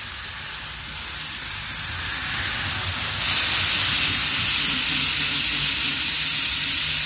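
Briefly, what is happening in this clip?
N-gauge 783 series model train running round the track: a steady high hissing whir of motor and wheels on rail.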